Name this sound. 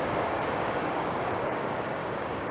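creek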